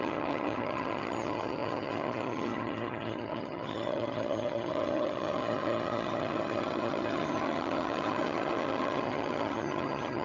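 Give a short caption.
Sur-Ron X electric dirt bike riding on pavement: tyre, wind and drivetrain noise.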